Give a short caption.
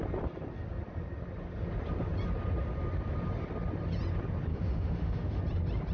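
Wind buffeting the microphone on the deck of a car ferry under way, over the steady low drone of the ferry's engines and the rush of its propeller wash.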